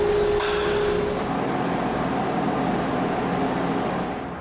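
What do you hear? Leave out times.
Pipistrel Panthera's retractable landing gear retracting with the aircraft on jacks.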